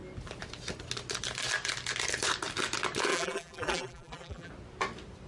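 Trading card pack being torn open, the wrapper crinkling and ripping as the cards are pulled out: a dense run of crinkles and tears lasting about three and a half seconds, then a single click about five seconds in.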